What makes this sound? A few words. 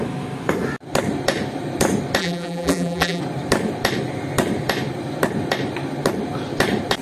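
hammer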